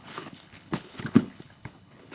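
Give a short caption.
Scissors cutting and slitting the paper tape on a cardboard box: irregular snips and blade scrapes against paper and cardboard.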